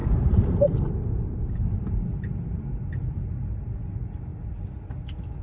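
Road and tyre noise inside the cabin of a Tesla electric car: a low rumble that fades as the car slows from highway speed.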